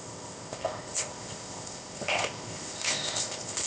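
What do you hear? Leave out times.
Plastic water bottle being handled.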